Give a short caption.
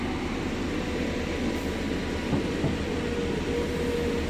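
Hitachi hydraulic excavator running, its diesel engine steady under a hydraulic whine as the boom and bucket move.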